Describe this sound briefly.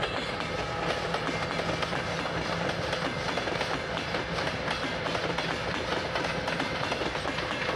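Two ST44 (M62) diesel locomotives, each with a two-stroke V12 engine, working hard as they pull a heavy freight train past, their steady engine drone growing louder.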